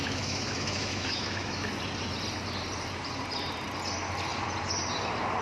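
Steady outdoor background noise with a low hum and faint, scattered high chirps.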